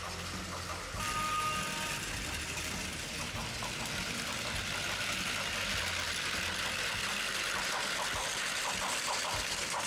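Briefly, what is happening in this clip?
Several battery-powered Plarail toy trains running on plastic track, their small motors and gears whirring steadily.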